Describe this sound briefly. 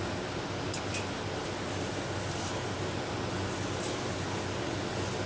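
Small hand pruning snips clipping plant stems and leaves: a few faint, sharp clicks.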